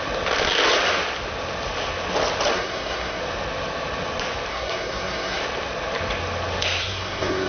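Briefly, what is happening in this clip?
A plate carrier being put on: a few short scratchy rips and rustles from its hook-and-loop fastened side flaps and nylon straps.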